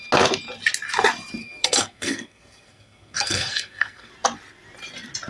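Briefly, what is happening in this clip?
Cardboard pieces and a steel ruler being handled on a cutting mat, a run of short scrapes and crunching rustles. There are three clusters.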